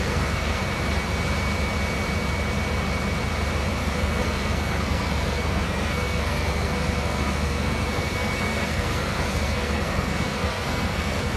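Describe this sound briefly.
Powerscreen Trakpactor 320SR closed-circuit tracked impact crusher running under load, crushing asphalt millings. A steady, heavy machine drone: a low rumble with a constant high whine over it.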